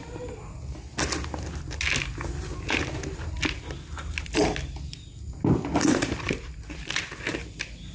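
Handfuls of loose potting medium being scooped from a plastic bucket and dropped into a plastic pot: irregular crumbly rustling and scraping, loudest about five seconds in.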